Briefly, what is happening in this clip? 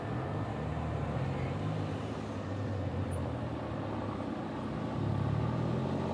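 Steady rush of freeway traffic.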